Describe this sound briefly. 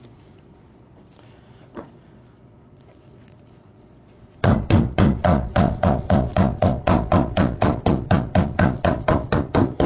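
Light meat mallet pounding chicken breast flat through plastic wrap on a wooden cutting board.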